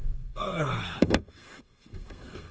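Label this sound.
car door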